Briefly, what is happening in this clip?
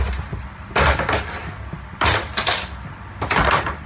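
Cardboard shipping carton being torn open and handled.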